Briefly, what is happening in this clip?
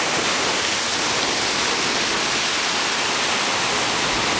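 Ocean surf breaking and washing over rocks below a cliff: a loud, steady rush of water.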